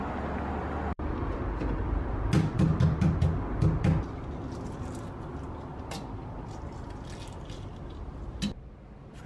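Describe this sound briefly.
Breakfast prep on a kitchen counter.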